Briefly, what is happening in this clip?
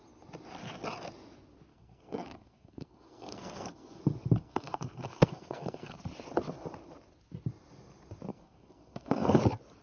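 A taped cardboard box being cut open and unpacked: irregular scraping and ripping of packing tape and cardboard with a few sharp clicks.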